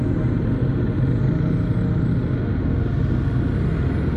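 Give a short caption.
Kawasaki Z800 inline-four engine running steadily at low revs while creeping through slow traffic, over a constant hiss of wind and road noise.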